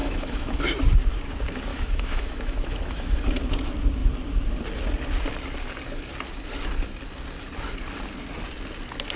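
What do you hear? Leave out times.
Niner EMD 9 hardtail mountain bike being ridden over dirt singletrack: steady tyre noise and wind rumble on the microphone, with the bike rattling and clacking sharply over bumps a few times.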